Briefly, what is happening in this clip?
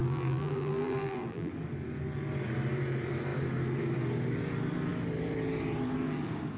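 Winged dirt-track sprint car engine running hard at practice speed around the oval.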